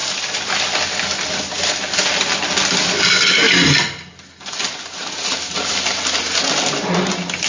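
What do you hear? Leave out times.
Steel pan and bowl knocking and clinking, with newspaper rustling and scraping as sieved flour is swept together by hand and poured off the paper into the pan.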